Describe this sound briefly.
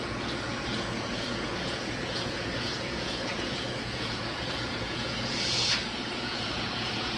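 Bobst Mistral 110 folder-gluer running at production speed: a steady mechanical hum of belts and rollers with a rapid, regular ticking as the cartons pass.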